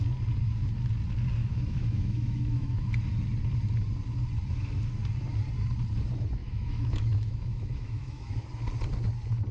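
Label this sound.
mountain bike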